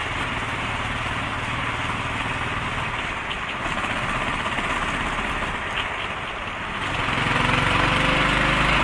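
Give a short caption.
Royal Enfield Thunderbird's single-cylinder four-stroke engine running steadily under way, with wind rush over the microphone.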